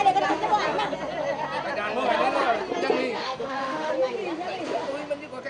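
Several people chatting over one another in Vietnamese, with laughter at the start.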